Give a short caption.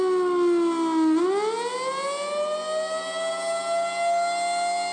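Federal Signal Thunderbolt 1000 warning siren, blower running, sounding the attack signal.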